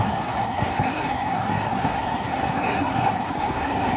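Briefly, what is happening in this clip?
Steady running noise inside a Toyota Prado's cabin: the engine idling with the climate-control fan blowing, an even hum without changes.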